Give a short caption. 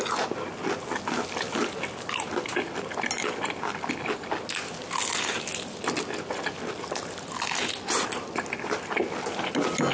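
Close-miked biting and chewing of crispy-battered fried chicken, the crust crunching and crackling in irregular bursts.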